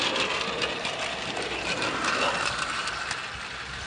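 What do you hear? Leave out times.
An O gauge model goods train of four-wheeled wagons rolls along garden track with a rattle and many sharp clicks from the wheels.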